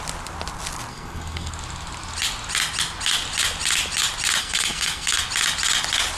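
An airsoft gun firing a rapid string of single shots, about four a second. The run of sharp snaps starts about two and a half seconds in and lasts some four seconds.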